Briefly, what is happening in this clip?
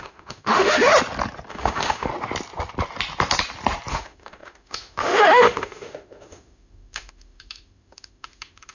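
Close-up handling of small plastic cosmetics and a zippered fabric pouch.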